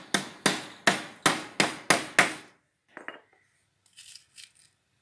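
A claw hammer drives small 3/4-inch nails into a wooden frame to pin welded wire mesh. About ten quick blows come at roughly three a second and stop about two and a half seconds in, followed by a few faint light clinks.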